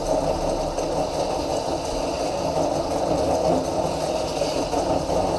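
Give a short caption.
Electric drift trike's motor and wheel spinning a PVC sleeve at a steady speed, with a hand-held edge tool held against the spinning rim, shaving the plastic edge round.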